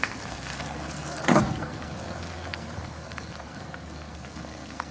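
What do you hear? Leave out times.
A vehicle engine running, its pitch wavering up and down, growing steadily fainter.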